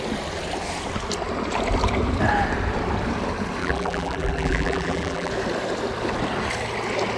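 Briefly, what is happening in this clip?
Steady rush of creek water running over a shallow riffle, with a low wind rumble on the microphone underneath.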